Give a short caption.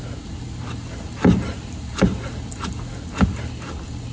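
Chef's knife knocking on a plastic cutting board while boiled chicken gizzards are thinly sliced.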